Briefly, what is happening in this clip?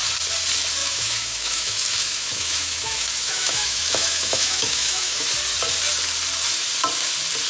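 Chopped beef tripe and offal with onions sautéing in a nonstick pan: steady sizzling with scattered clicks and scrapes of a wooden spatula stirring.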